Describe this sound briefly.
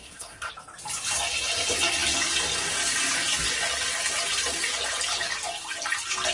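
Water gushing and rushing in two spells.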